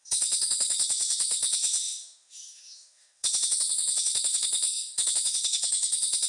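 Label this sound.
songbird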